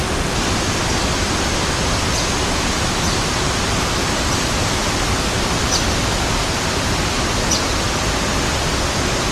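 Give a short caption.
Steady rushing water from a rainforest waterfall. About six short, high bird chirps come through it at irregular intervals.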